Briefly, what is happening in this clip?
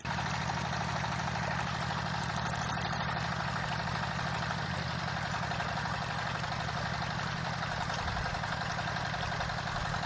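Small motor driving a mini water pump, running steadily with a low hum, while its spout pours a stream of water that splashes onto gravel.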